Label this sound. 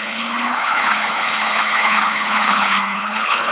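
drifting car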